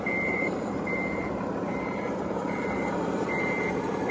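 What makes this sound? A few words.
reversing alarm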